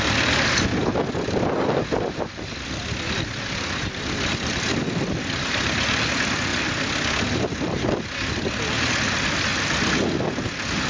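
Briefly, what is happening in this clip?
A vintage tractor engine running steadily under load as the tractor pulls a mounted plough through the soil.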